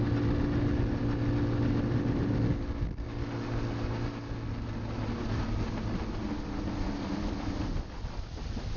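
Motorized kayak's motor running at speed, with water rushing along the hull and wind buffeting the microphone. The motor's tone shifts about a third of the way in and fades out near the end as the kayak slows, leaving water and wind noise.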